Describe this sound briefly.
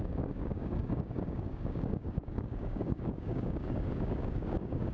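Yamaha XT600's single-cylinder four-stroke engine running steadily under way, mixed with heavy wind noise on the microphone.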